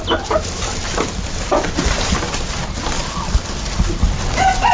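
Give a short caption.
A flock of chickens clucking and calling.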